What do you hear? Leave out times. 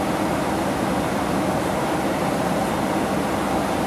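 Steady in-flight cabin noise of a Boeing 767-300ER jetliner: the engine and airflow drone heard from an economy seat, an even rush with a faint low hum running through it.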